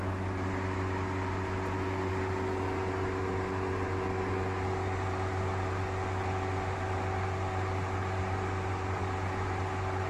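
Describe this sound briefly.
A steady mechanical hum: a low drone with a few faint constant tones above it and a soft hiss, unchanging.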